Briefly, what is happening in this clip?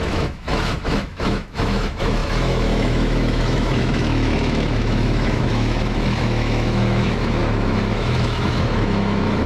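Cordless DeWalt reciprocating saw cutting through wood framing, loud and rough.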